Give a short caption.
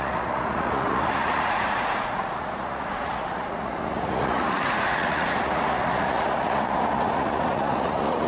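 Lorries and cars passing on a dual carriageway.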